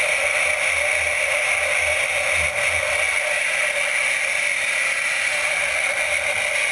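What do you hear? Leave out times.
Underwater chainsaw heard through the water: a steady hum.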